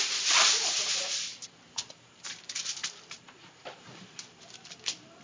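Aluminium foil and a banana leaf rustling and crinkling as a whole fish is handled and laid on them: a loud rustle for about a second and a half, then scattered light taps and clicks.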